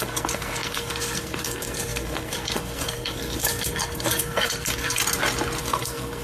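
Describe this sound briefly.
Puppies eating dry kibble from stainless steel bowls: irregular clinks and clicks of kibble and teeth against the metal, over a steady faint hum.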